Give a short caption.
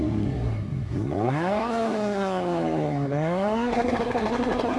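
Honda K20 four-cylinder engine of a Honda Integra being free-revved: three blips, each climbing quickly and falling back slowly.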